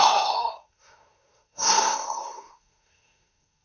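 A man's drawn-out, falling 'oh' at the start, then one forceful breath out about two seconds in: breathing hard from the effort of slow leg circles done lying on the back.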